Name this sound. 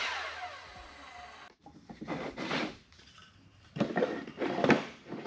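miter saw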